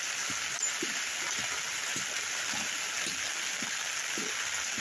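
Rain falling steadily with floodwater running in an arroyo: an even hiss, with scattered soft taps.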